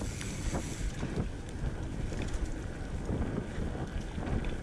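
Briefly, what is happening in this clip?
Mountain bike rolling fast over a dirt singletrack, heard as wind buffeting the microphone over the rumble of the tyres on the trail.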